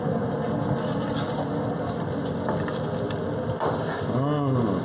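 Metal spatula scraping and clinking against a wok as stir-fried chicken is scooped out onto a plate, with the hot food still faintly sizzling. A sharp clank comes near the end, followed by a short hummed sound from a man's voice.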